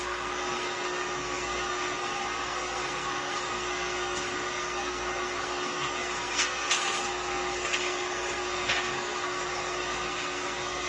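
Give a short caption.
Steady, faint electrical hum.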